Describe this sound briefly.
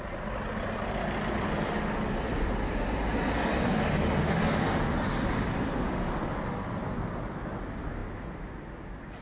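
A road vehicle passing by.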